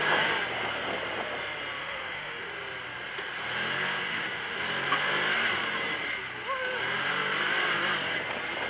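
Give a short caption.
Can-Am Commander 800 side-by-side's Rotax V-twin engine driving along a dirt trail. The engine pitch climbs and drops back several times as the throttle is worked, over a constant rushing noise.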